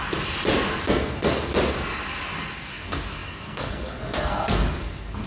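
Boxing gloves punching a free-standing punching dummy: a fast burst of four hard hits about a second in, then a slower run of lighter hits.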